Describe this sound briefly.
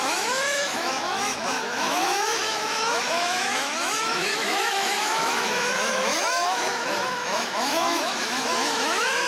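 Several 1:8 scale nitro RC off-road buggies racing together, their small two-stroke glow engines whining and revving up and down in many overlapping, rising and falling pitches.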